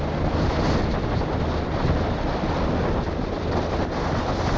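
Wind rushing over the microphone of a moving Yamaha XJ750 motorcycle, loud and steady, with the bike's air-cooled inline-four engine running steadily underneath at road speed.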